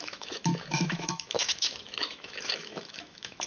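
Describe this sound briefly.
Close-miked eating of instant noodles: slurping and chewing, with a fork and chopsticks clicking and scraping on ceramic plates.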